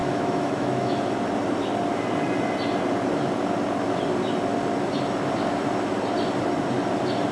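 Steady background hum of room tone, made of several even tones, with a few faint light ticks scattered through it.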